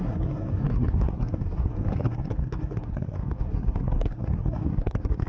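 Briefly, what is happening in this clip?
Wind buffeting the microphone of a motorcycle at road speed, a steady low rush with the bike's running noise under it.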